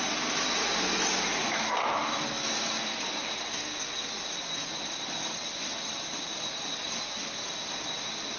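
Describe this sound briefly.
A forklift runs as it raises and tips a plastic harvest bin of grapes over a stainless-steel receiving hopper, against steady machinery noise.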